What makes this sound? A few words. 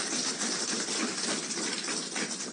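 applause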